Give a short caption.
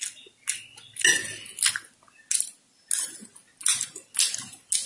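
Metal spoon and fork clinking and scraping on a ceramic plate while eating rice and fried chicken.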